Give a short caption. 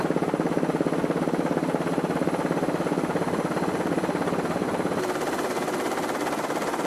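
Steady helicopter engine and rotor drone, heard from inside the aircraft, with a low hum whose pitch changes a few times.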